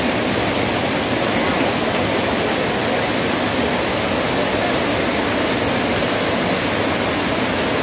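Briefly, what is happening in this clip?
Waterfall cascades pouring over a rock ledge into a pool: a steady, even rush of water.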